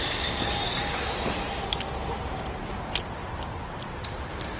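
Rustle of clothing and an office chair as a man sits down, fading over about a second and a half, followed by a few faint clicks.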